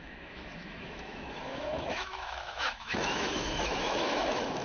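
Traxxas Maxx V2 RC monster truck driving on gravel: its brushless motor whines and its tyres scrabble over the loose surface. The sound eases off briefly, then a sharp knock comes a little past three seconds in.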